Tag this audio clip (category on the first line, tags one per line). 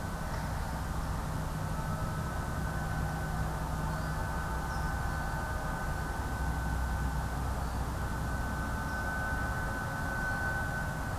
Soundscapes > Nature
soundscape
alice-holt-forest
data-to-sound
weather-data
Dendrophone
nature
artistic-intervention
field-recording
modified-soundscape
natural-soundscape
phenological-recording
raspberry-pi
sound-installation